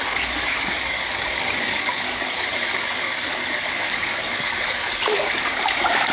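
Low flow of a shallow stream, then water splashing and pouring off a wire-mesh crab trap as it is lifted out of the water, loudest about six seconds in. A few short high chirps sound near the middle.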